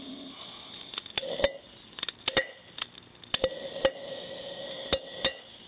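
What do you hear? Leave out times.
Bubbles of hydrogen-oxygen (HHO) gas from a jar electrolyser being lit, popping with sharp cracks about a dozen times at irregular intervals, some in quick pairs, over a faint steady sizzle from the electrolysis.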